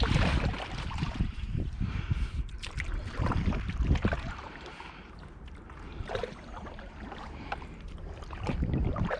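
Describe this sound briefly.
Wind buffeting the microphone in gusts, with water lapping and a few short knocks from a stand-up paddleboard moving on the water.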